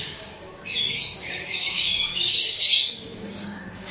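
Lovebirds squawking and chattering in a busy, irregular burst that starts about a second in and dies away near the end.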